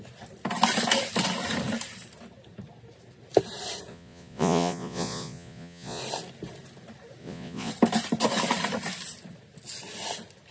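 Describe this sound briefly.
Dry pigeon corn rattling and scraping against a wooden hopper feeder's trough as it is moved around, in repeated bursts.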